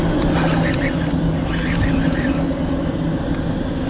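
Steady low drone of a passing aircraft's engines, its lowest hum fading about three seconds in, with a few short light clicks over it in the first half.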